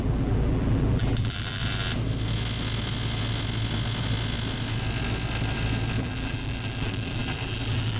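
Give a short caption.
MIG welding on steel.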